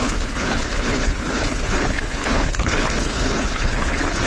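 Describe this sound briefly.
Mountain e-bike ridden with its motor switched off over a leaf-covered dirt trail: tyres rolling on the rough ground with frequent rattles and knocks from the bike over bumps, under a constant low rumble.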